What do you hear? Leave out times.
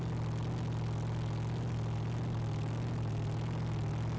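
Supercharged drag-car engine in a blown EH Holden ute starting up.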